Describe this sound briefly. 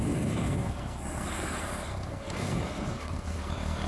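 Motorcycle engine running steadily at low revs, with a couple of brief louder swells of noise.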